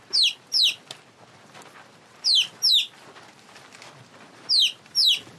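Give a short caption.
Baby chicks peeping.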